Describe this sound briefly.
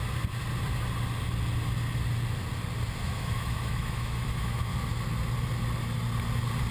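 Small jump plane's engine droning steadily inside the cabin.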